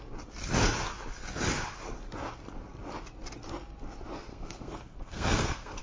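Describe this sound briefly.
Crunching of fluffy white shaved ice bitten and chewed, many quick crunches in a row.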